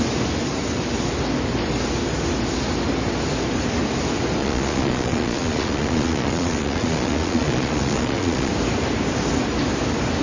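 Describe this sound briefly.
Hose-fed paint spray gun spraying finish onto a wooden table.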